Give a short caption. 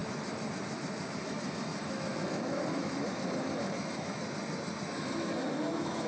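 Panama Canal electric towing locomotive (mule) running along its track on the lock wall: a steady mechanical rumble.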